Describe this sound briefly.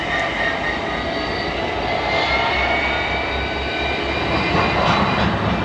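Diesel locomotive hauling a train of ore wagons slowly past, a steady low rumble from the engine and rolling wheels with several high, slightly gliding whining tones over it.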